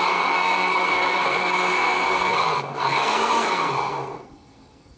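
Electric blender grinding onion, garlic, green chillies and ginger with a little water into a paste. It runs steadily, cuts out for a moment near the three-second mark and starts again, winds down to quiet about four and a half seconds in, and is switched on again right at the end.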